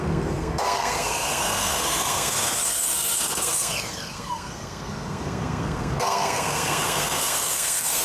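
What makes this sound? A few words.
miter saw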